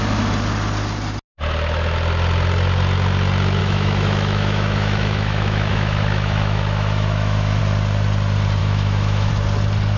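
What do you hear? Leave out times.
International 383 tractor's diesel engine running steadily under load while pulling a rotary hay tedder.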